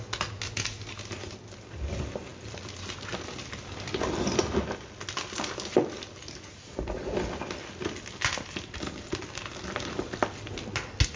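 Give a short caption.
Blocks of Z Athletic magnesium gym chalk crushed and crumbled by hand, giving many sharp, irregular crunches and crackles as the pieces break apart.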